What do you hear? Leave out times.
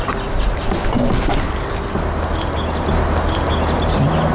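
Scattered light clinks and knocks of tableware and a metal wire rack being handled at a laid table.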